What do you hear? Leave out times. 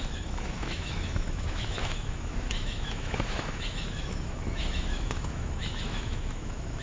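Footsteps pushing through dense leafy undergrowth and tall weeds: a rhythmic swishing rustle of stems and leaves with each stride.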